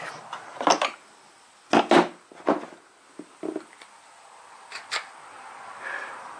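Parts of a portable hydraulic ram kit being handled and fitted together: a handful of sharp clicks and knocks, the loudest two close together about two seconds in.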